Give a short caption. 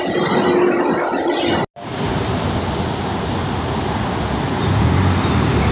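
Road traffic.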